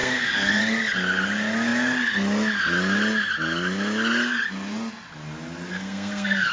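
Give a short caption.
BMW E46 3 Series doing donuts.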